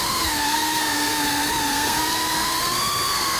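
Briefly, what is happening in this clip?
FPV drone's motors and propellers whining loudly, the pitch dipping and rising with each throttle change.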